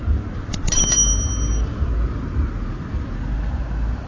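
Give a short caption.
Street sound with a steady low traffic rumble.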